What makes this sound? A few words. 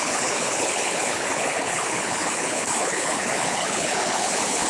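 waterfall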